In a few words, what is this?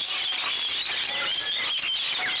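birds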